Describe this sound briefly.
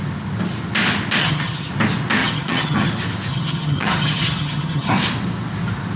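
Chalk writing on a chalkboard: a run of short taps and scrapes as a word is written.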